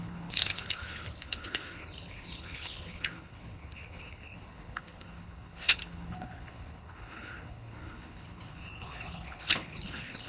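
Scattered light clicks and rustles of hands handling a rope and a plastic boat fender, with two sharper clicks, one about six seconds in and one near the end. Faint bird chirps in the background.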